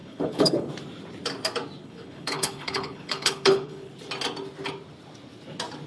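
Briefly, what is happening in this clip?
A wrench turning the screw of a bearing puller fitted to a pulley hub on a Swaraj 8100 combine harvester: a run of sharp, irregular metal clicks and clinks.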